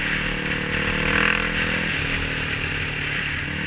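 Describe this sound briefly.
Yamaha WR426F's four-stroke single-cylinder engine running under way, its note shifting and dropping out briefly several times as the throttle changes, with wind noise rushing over a helmet-mounted microphone.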